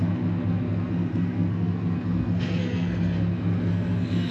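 Pickup truck engine running steadily at low speed, heard from inside the cab as it reverses a boat trailer down a launch ramp. Two brief higher-pitched noises come over it, one in the middle and one near the end.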